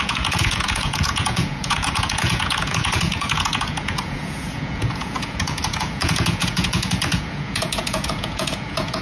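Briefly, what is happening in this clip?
Fast typing on a Corsair K70 Rapidfire mechanical keyboard with linear Cherry MX Speed Silver switches.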